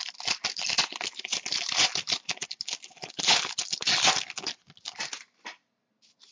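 Foil wrapper of a trading-card pack crinkling and tearing as it is ripped open by hand, a dense run of crackles that stops about five seconds in. A few faint clicks follow.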